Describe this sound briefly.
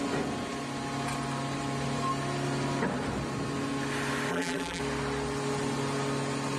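Hydraulic power unit of an automatic aluminium-can baler running: a steady electric motor and pump hum with a whine above it.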